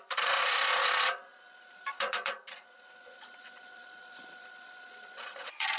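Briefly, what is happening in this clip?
A hand-held pad scrubbing back and forth on the 1948 Willys truck's steel roof panel: long rasping strokes in which the sheet metal rings, broken by quick runs of sharp ticks.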